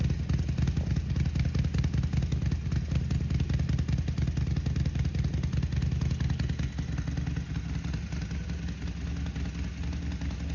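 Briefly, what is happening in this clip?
2019 Harley-Davidson Sportster 883's air-cooled V-twin, running through stock mufflers with their tips cut open.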